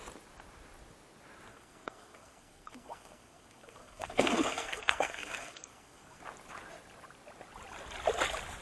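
Water splashing as a hooked pike of about a kilogram is fought in. There is a loud rough burst of splashing about four seconds in and a smaller one near the end.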